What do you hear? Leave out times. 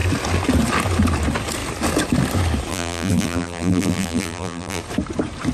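Irregular rustling and crackling of wet leaves, plastic litter and nylon netting as gloved hands sort through debris caught in a fishing net, with scattered small clicks and knocks.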